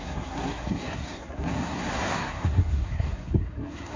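Small hot-spring vent in a rock cone hissing and spattering as it spouts steam and water, the hiss swelling around the middle. Wind on the microphone adds a few low thumps in the second half.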